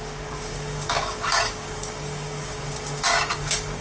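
A metal spoon clinks against a frying pan about four times while diced carrot is spooned in among onions frying lightly. A steady low hum runs underneath.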